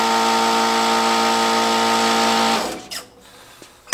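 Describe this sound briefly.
Powered Sunnen BP-10 hydraulic shop press running steadily as it presses a new bushing into a Harley-Davidson connecting rod.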